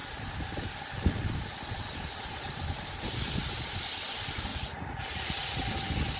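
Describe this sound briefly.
Electric wood lathe running with a steady hum while sandpaper held by a gloved hand is pressed against the spinning wooden workpiece, giving a steady sanding hiss.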